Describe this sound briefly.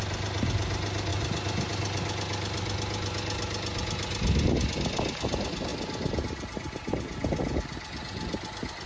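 Small three-cylinder engine of a 1995 Honda Acty kei truck idling steadily with a low hum.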